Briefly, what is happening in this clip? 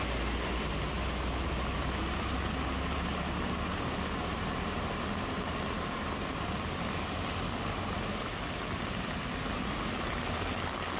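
Heavy rain pouring steadily onto a flooded road, with vehicles driving through the standing water, their tyres swishing and spraying it aside.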